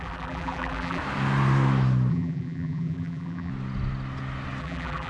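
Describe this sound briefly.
Vehicles passing close by on a road.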